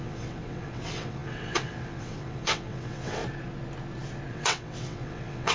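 Plastic clips of a Lenovo IdeaPad Flex 5 laptop's bottom cover snapping into place as the cover is pressed back on: four sharp clicks, the loudest about three-quarters of the way through. A steady low hum runs underneath.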